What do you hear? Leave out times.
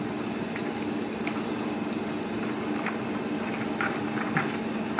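A steady low mechanical hum with scattered light taps, scratches and scrabbles from kittens' paws and claws on cardboard scratchers and a hardwood floor.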